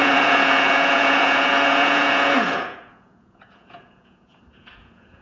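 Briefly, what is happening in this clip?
Master Chef Elite blade coffee grinder running steadily, its stainless steel blade grinding coffee beans.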